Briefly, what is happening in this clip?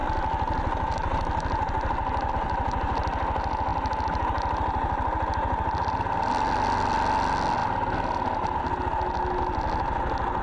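Armstrong MT500 military motorcycle's single-cylinder Rotax engine running under way, heard from on the bike with wind rush.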